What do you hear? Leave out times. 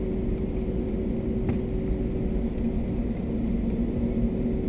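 Jet airliner cabin noise during taxi: steady rumble of the engines and airflow with a constant low hum of several steady tones.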